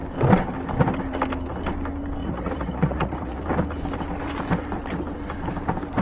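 Daymak electric bike riding over a rough grass-and-dirt trail: a steady electric motor whine with a constant low rumble, and frequent knocks and rattles as it jolts over bumps.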